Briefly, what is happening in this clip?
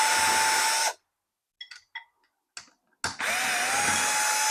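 Power drill with a socket extension spinning screws out of a GM SI-series alternator's end frame.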